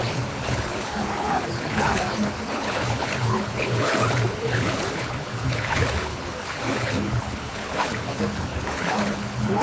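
A steady low hum with an uneven pulse, with faint distant voices over it.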